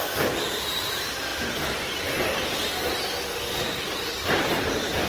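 Radio-controlled short course trucks racing: a steady noisy drone of motors and tyres with a faint high whine. It turns suddenly louder about three-quarters of the way through, as a truck comes close.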